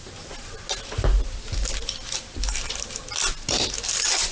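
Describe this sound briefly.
A trading card pack wrapper being torn open and crinkled in gloved hands, in a few short rustling bursts.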